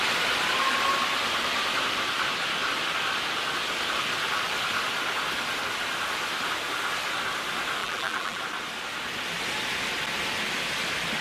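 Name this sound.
model train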